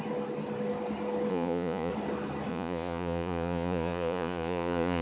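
WAP-5 electric locomotive and its coaches rolling slowly alongside a station platform: a steady electric hum over the rumble of wheels on rail, growing a little louder as the locomotive passes.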